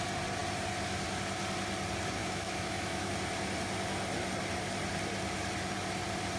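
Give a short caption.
Steady hum and whir of a running cast stretch film extrusion line: an even machine drone with several held tones over a broad noise.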